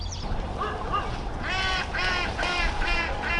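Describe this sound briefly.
Ducks quacking.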